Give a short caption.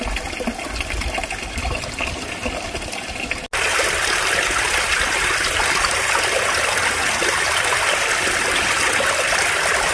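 Small mountain brook trickling and splashing over rocks, a steady rush of running water.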